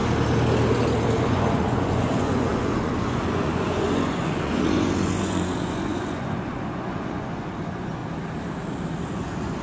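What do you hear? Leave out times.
Diesel engines of a Changlin PY190H motor grader and a road roller running as they work the road base, the engine note rising and falling, mixed with the hiss of passing road traffic.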